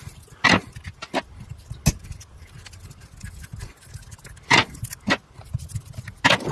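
A screwdriver backing out the screws that hold the throttle position sensor on a Chevy TBI throttle body, making scattered sharp clicks and light metal taps. There are about seven of them, and the loudest comes about a second in.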